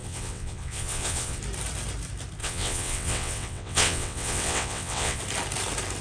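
Tissue paper and packaging rustling and crinkling in irregular bursts as hands unwrap a clothing gift box, with a sharper, louder crinkle about three and a half seconds in.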